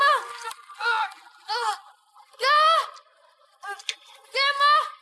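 A boy whimpering and crying out in pain: about six short, high-pitched cries, each rising then falling in pitch, the loudest about two and a half seconds in.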